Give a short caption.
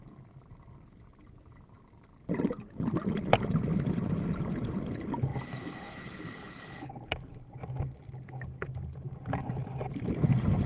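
Scuba diver's regulator breathing underwater.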